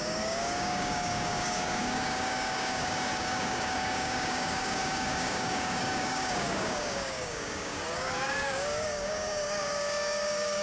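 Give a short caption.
FPV racing mini quadcopter's brushless motors and propellers whining in flight, the pitch rising and falling with the throttle.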